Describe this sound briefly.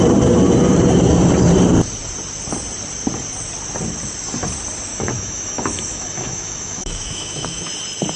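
Steady high-pitched insect chorus.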